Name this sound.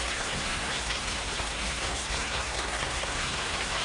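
rain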